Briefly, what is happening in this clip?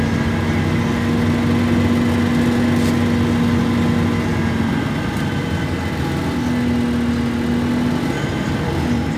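Inside a Plaxton Centro single-deck bus under way: the engine and drivetrain drone steadily, with a hum that fades and comes back several times as the bus pulls away and eases off.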